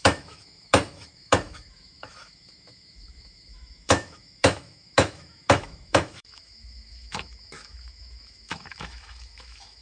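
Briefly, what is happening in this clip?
Meat cleaver chopping raw chicken on a thick wooden chopping board.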